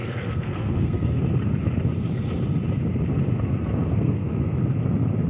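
Passenger train running at speed, heard from an open coach doorway: a steady rumble of wheels on rails mixed with a rush of wind, a little louder after about a second.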